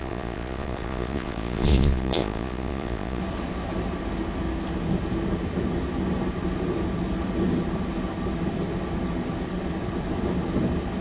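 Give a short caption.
Inside a Stadler Class 755 FLIRT bi-mode train on the move: a steady drone from its diesel power-pack engines mixed with running noise.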